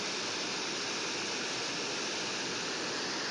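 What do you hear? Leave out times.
River water pouring over a low weir into churning whitewater: a steady rushing noise.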